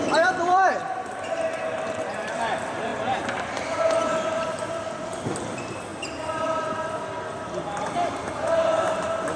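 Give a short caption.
Table tennis balls clicking off bats and tables in an irregular run of short, sharp hits from several tables in play. Voices and calls of players sound in the background.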